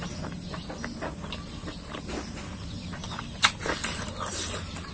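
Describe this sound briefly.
A person eating rice and beef curry by hand, with irregular wet smacks and chewing sounds as each mouthful goes in.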